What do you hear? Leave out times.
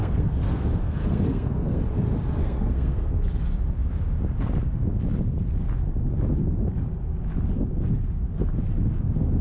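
Wind buffeting the microphone in gusts, over the low rumble of traffic on a highway bridge, with now and then a passing vehicle's drone.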